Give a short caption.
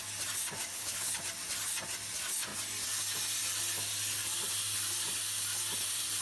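Automatic thumbtack assembly machine running: a steady hum from its vibratory bowl feeders under a dense rattle of steel pins and round caps and rapid clicking of the mechanism.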